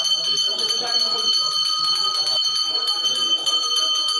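Temple bell rung rapidly and without pause during an aarti, its quick strokes blending into a steady ringing tone.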